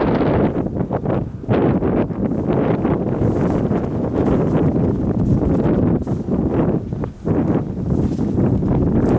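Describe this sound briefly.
Wind buffeting the microphone: a loud, gusty rumble, with irregular crunching of footsteps on packed snow as the camera operator walks.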